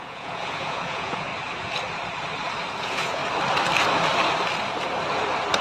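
Steady wash of sea surf, with crinkling of a foil-wrapped packet being handled in the middle and a few light clicks.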